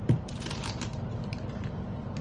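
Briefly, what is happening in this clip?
Plastic wrapping and protective film crinkling and rustling as they are handled and peeled off a hard-shell tablet keyboard case.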